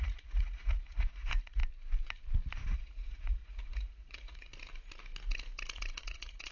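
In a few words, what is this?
footsteps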